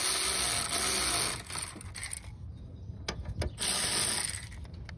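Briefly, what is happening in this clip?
Ratchet wrench tightening the alternator's mounting bolt, clicking in three spells with short pauses between.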